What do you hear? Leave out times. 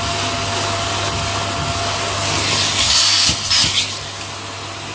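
Vacuum cleaner running steadily with a constant hum and whine.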